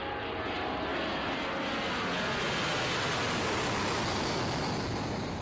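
An Airbus A340-300's four CFM56 turbofan engines at take-off thrust pass low overhead: a loud rush of jet noise that swells to its peak about halfway through and eases near the end. Engine tones fall in pitch as the aircraft goes over.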